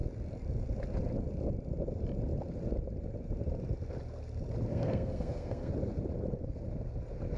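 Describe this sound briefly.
Steady wind rumble on the microphone over the noise of a small boat at sea.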